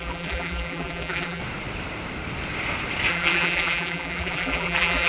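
A swimmer's arm strokes splashing in a pool. The splashing starts about halfway in and grows louder as the swimmer gets closer, over a faint steady hiss.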